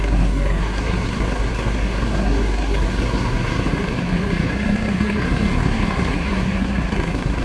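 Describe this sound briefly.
Go-kart engine running hard during a lap, its pitch rising and falling repeatedly as the driver accelerates down the straights and lifts off for the corners.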